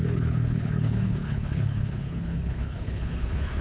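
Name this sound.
engine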